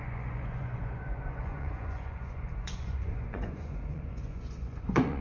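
Steady low hum with a few light clicks as hands work at a car's front suspension, and one sharper metallic clank about five seconds in.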